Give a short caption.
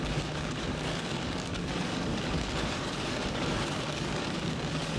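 Heavy downpour pelting a car's roof and windshield, heard from inside the car as a loud, steady, dense rush of rain.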